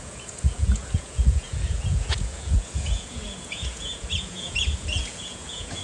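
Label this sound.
bird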